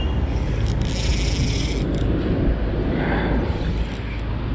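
Spinning reel working while a bream is played: a rapid clicking buzz for about a second, starting about a second in, over a steady low rumble of wind on the microphone.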